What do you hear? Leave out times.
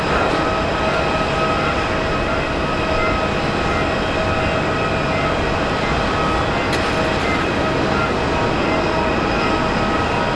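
An Airbus A330-900's twin Rolls-Royce Trent 7000 turbofans at high power on the takeoff roll: a steady jet roar with a whine of several held tones.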